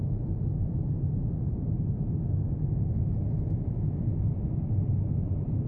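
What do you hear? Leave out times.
Cabin noise inside an Airbus A350-900 in flight after take-off: a steady, deep roar of the engines and airflow heard from a window seat.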